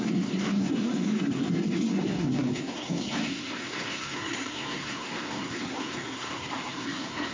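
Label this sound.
water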